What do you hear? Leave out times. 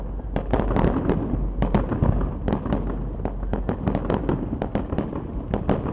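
Aerial fireworks going off in quick succession: a dense, unbroken run of bangs and crackling pops.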